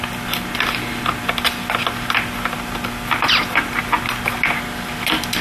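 Small irregular clicks and taps of fingers handling a circuit board and seating a ribbon cable connector, several a second and busier in the second half, over a faint steady hum.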